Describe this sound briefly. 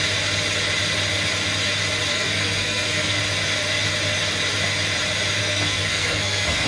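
Front-loading washing machine on its final rinse: the drum turning a load of shirts through the rinse water, with a steady motor hum under the wash of water.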